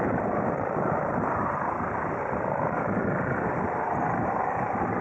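Eurocopter EC135 rescue helicopter running, a steady rush of twin-turbine noise over a rapid low beat from its rotor.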